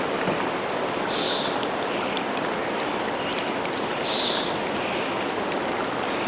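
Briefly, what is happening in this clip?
Lake water lapping steadily at the shore.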